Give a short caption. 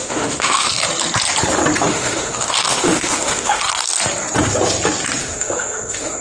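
Pani puri being eaten at speed close to a clip-on microphone: water-filled puris crunching as they are bitten, with wet slurping and chewing, in a quick irregular run of crisp clicks.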